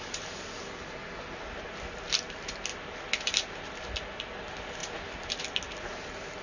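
Clear plastic cover film on a diamond painting canvas crinkling faintly as it is peeled back from the sticky surface, with a few sharp crackles a little past halfway through.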